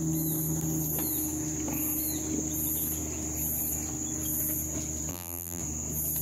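Insects chirping in high-pitched pulses, about three every two seconds, over a steady high whine. Faint knocks of footsteps on wooden footbridge planks come through now and then.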